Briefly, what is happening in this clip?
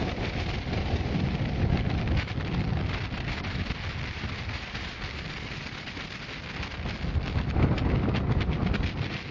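Strong gusty wind buffeting the camera microphone: a low rumble that swells and eases with each gust, with scattered crackles.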